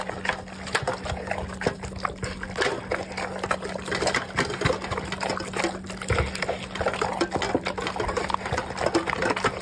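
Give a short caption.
Two Cane Corsos eating a wet mix of fresh dog food and kefir from stainless steel bowls: continuous wet lapping, slurping and chewing, with many small clicks.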